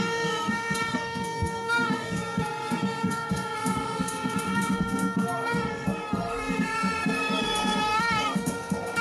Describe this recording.
Tens of thousands of demonstrators gathered for a final protest, 3 days before the election, in front of the official residence of the corrupt Israeli Prime Minister, Netanyahu. A demonstration that marks 9 consecutive months of popular protest across the country that led to the overthrow of the government. The demonstrators are demanding a change of government, the preservation of democracy and the prosecution of Netanyahu for bribery, fraud and breach of trust.